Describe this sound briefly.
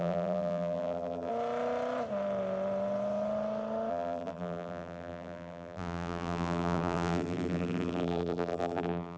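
Several performance cars accelerating hard away one after another: engine pitch climbs through each gear and drops back at each upshift.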